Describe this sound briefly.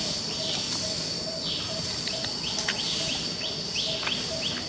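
Outdoor natural ambience.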